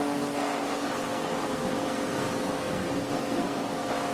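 Pressure washer running steadily, a motor-and-pump hum under the hiss of the water jet rinsing soap off a car's alloy wheel.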